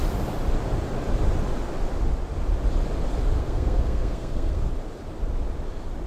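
Strong wind buffeting the microphone in a steady low rumble, over ocean surf washing in below.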